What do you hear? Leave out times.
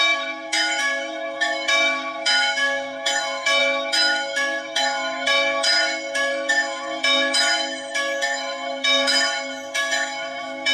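Two swinging church bells, tuned to D and F and swung by motor on wooden headstocks, ring together in a festive peal.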